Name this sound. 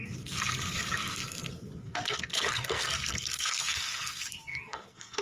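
pouring water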